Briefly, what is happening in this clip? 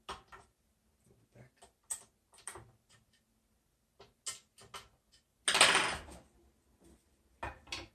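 Scattered clicks, taps and knocks of a Gamma X-2 tennis stringing machine's mounting arm being adjusted with a hand tool.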